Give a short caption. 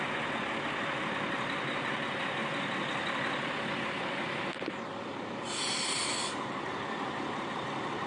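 Diesel semi truck's engine running steadily.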